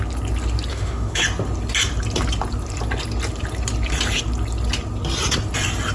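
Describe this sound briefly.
Penne in a thick, creamy cheese sauce being stirred in a nonstick pan: irregular wet squelches and smacks with now and then a light click of the utensil, over a low steady hum.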